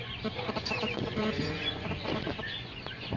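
Farmyard fowl clucking and birds chirping in quick short calls, with a few sharp knocks.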